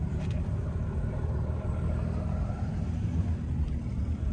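Low, steady engine rumble of supercars creeping out at low speed: a second-generation Ford GT's twin-turbo V6 passing, then a Dodge Viper's V10 coming up behind it.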